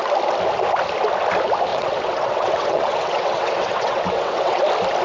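Small waves lapping and splashing against a fishing kayak's hull, a steady watery noise with a few faint knocks and ticks.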